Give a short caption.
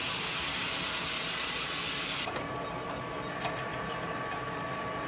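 Vertical milling machine running as an end mill cuts into an aluminium plate.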